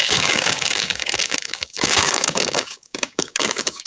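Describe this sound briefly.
A Panini Prizm foil trading-card pack being ripped open by hand, its foil wrapper tearing and crinkling.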